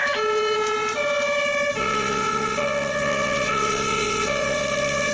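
German fire engine's two-tone siren (Martinshorn) heard from inside the cab, alternating a low and a high tone, each just under a second, over the truck's engine running.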